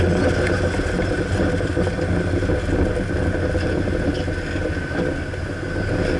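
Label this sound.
car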